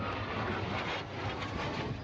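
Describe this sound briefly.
CF-18 Hornet jet fighter passing low overhead.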